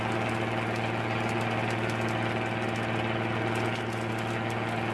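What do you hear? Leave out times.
Fishing boat's engine running steadily: a constant low hum with even overtones and no change in speed.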